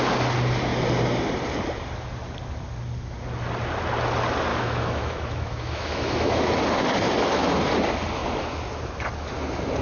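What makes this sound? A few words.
ocean waves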